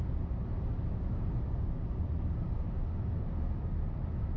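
Steady engine and road noise inside the cab of a semi-truck on the move, heaviest in the low end.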